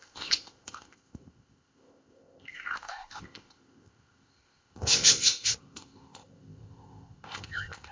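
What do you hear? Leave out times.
A budgerigar chattering to its reflection in a mirror: a steady run of soft warbles, chirps, short squawks and quick clicks.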